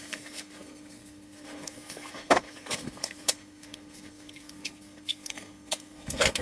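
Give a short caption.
Handling noise from coiled rubber water hoses with plastic quick-connectors being lifted, uncoiled and turned over in a foam-lined cardboard box: scattered rustles, knocks and clicks, denser at a few moments. A faint steady hum runs underneath.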